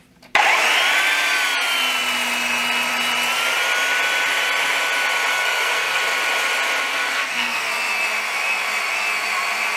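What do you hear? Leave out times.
Handheld Porter-Cable belt sander running against the curved edge of a maple paddle, a steady whine that shifts in pitch a few times.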